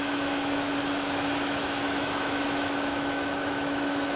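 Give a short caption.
Boeing 787-9's twin Rolls-Royce Trent 1000 turbofans at takeoff thrust, through the takeoff roll, liftoff and climb-out: a steady jet roar with a constant low hum and fainter higher whines running through it.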